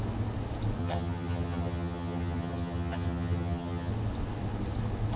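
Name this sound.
clicks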